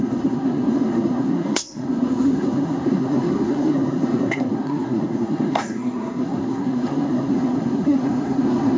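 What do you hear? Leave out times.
Steady, rapid hammer blows on a hand-held fuller held against a hot steel feather on the anvil, with a few brief pauses.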